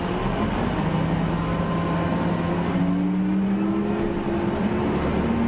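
Nissan Diesel CNG city bus (KL-UA272KAM) running under way. Its engine pitch climbs slowly for several seconds and falls away suddenly near the end.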